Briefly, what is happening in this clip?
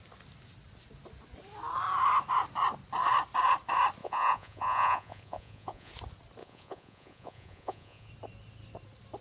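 Broody hen clucking.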